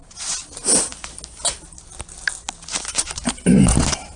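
Handling noise as an air rifle is moved about on a bench: scattered clicks and rustling, then a heavy knock near the end.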